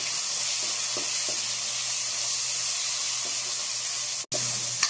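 Onion-tomato masala frying in hot mustard oil in a metal pan, sizzling steadily as it is stirred with a spatula, with a few faint scrapes; the powdered spices just added are being fried into the masala. The sizzle breaks off for an instant about four seconds in, then carries on.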